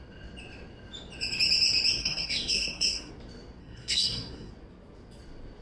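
Pet lovebirds chirping: a run of loud, rapid high chirps starting about one and a half seconds in and lasting about a second and a half, then one sharp call about four seconds in.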